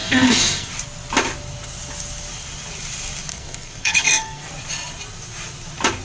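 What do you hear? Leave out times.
Paratha sizzling softly in oil in a pan, while a steel spoon scrapes and taps against the pan as it presses and turns the bread, giving scattered clicks and scrapes.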